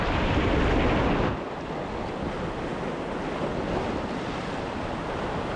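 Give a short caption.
Sea surf breaking and washing over shore rocks, swelling and ebbing with each wave.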